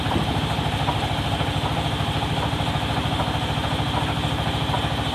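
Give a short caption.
Sawmill band saw and its drive running steadily: a low pulsing drone with a steady high whine.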